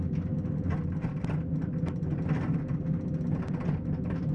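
Steady low rumble and hum inside a cable-car gondola cabin as it rides down the cable, with scattered light clicks and rattles.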